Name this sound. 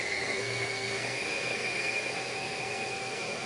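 lathe spindle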